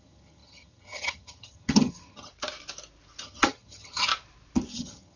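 Scissors snipping cardstock: a few short, scattered snips with paper handling, and a soft knock about one and a half seconds in.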